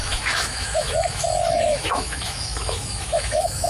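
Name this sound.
bird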